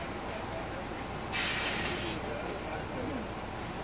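Inside a 2002 MCI D4000 coach standing at a light, its Detroit Diesel Series 60 inline-six diesel idling as a steady low rumble. About one and a half seconds in, a loud hiss of compressed air from the bus's air system lasts just under a second.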